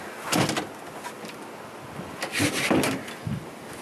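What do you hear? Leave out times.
A door being handled and a person moving about on a wooden deck.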